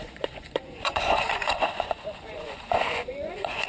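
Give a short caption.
Several people talking indistinctly in the background, with scattered sharp clicks.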